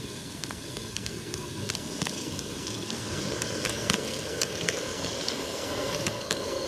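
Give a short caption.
TOMIX N-gauge model train (Meitetsu 8800 series Panorama DX) running on its track.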